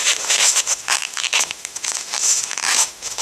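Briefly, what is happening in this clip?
Racing seat upholstery rustling and scraping as it is pulled back by hand. The small plastic side cover rubs against it and gives a few sharp clicks as it is worked into place.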